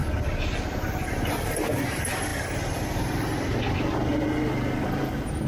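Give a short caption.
Motorcycle engine running steadily while riding along a street.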